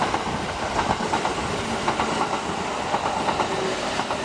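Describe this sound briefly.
Kintetsu limited-express electric train running through the station. Its wheels clatter rhythmically over the rail joints under a steady, slightly rising motor whine.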